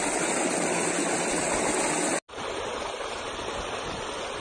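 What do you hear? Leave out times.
Stream water running over rocks close by, a steady rush of flowing water.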